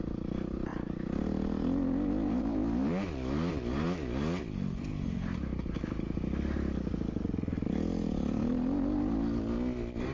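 Kawasaki dirt bike engine running hard under load. About three seconds in, its pitch swings up and down about four times in quick succession as the throttle is worked. It then levels off and climbs again near the end.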